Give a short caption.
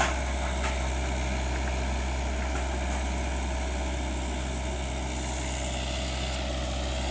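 Sany SY55C mini excavator's diesel engine running steadily.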